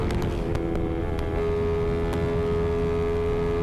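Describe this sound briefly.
Yamaha MX King single-cylinder four-stroke engine, bored up to about 170 cc, running at high revs under full throttle at top speed.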